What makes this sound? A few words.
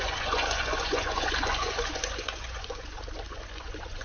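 water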